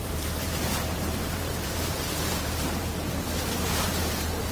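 Boat under way: a steady low engine hum under the rush and splash of water at the bow, with wind buffeting the microphone.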